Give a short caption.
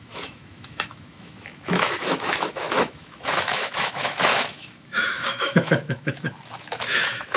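A large metal-framed hand saw cutting through a head of lettuce: rasping strokes in several runs with short pauses, mixed with the crunch and tearing of the leaves as the head comes apart.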